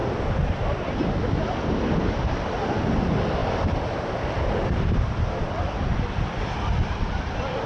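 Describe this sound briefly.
Ocean surf washing onto a sandy beach, with wind buffeting the microphone in irregular low rumbling gusts.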